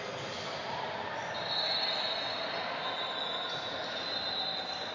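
Basketball players' sneakers squeaking on the gym floor during play, with a long, high squeal from about one and a half seconds in that dips slightly in pitch toward the end.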